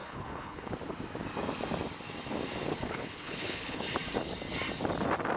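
Double-stack intermodal well cars of a Union Pacific freight train rolling past. Their steel wheels on the rails give a steady rumble with many sharp clicks and clanks.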